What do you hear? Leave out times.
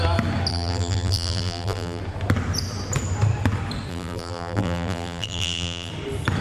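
A basketball bouncing on a hardwood gym floor, with many short, high sneaker squeaks, echoing in a large gym.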